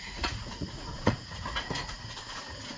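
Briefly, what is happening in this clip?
Dishes and cutlery clattering during a meal: irregular light clicks and knocks of utensils on plates.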